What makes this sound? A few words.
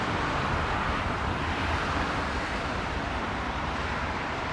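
jet engine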